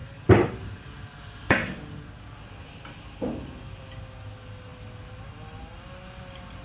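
Three loud metallic clunks, each with a short ringing decay, as the 1971 Dodge Charger's body is let down and settles onto the jack stands, its weight closing the gap at the new trunk pan.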